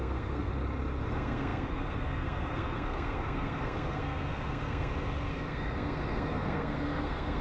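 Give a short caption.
Motorcycle being ridden at steady speed: engine running with a steady low drone under a dense rush of road and wind noise.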